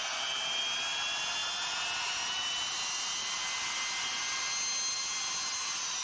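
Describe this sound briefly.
Boeing 707's four Pratt & Whitney JT3D turbofans running as the jet rolls past: a steady jet rush under a high fan whine.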